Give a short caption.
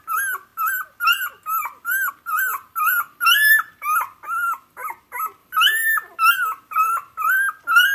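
Two-week-old Brittany puppy crying.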